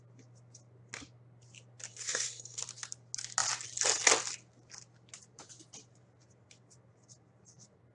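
Hockey card pack wrapper crinkling and tearing in two stretches, about one and a half and about three and a half seconds in, with light ticks of cards being handled around them.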